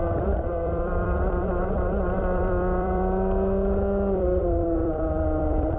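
Rotax 125 Max Evo single-cylinder two-stroke kart engine pulling hard, its pitch climbing steadily for about five seconds as the kart gains speed. It then drops sharply as the throttle is lifted for a corner, and holds at a lower pitch. Heard from on board the kart.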